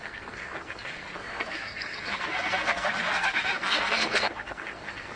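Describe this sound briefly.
Many ducks quacking and chattering together.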